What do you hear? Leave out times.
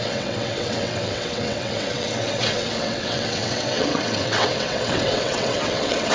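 Homemade wooden gravity-lever rotary rig running.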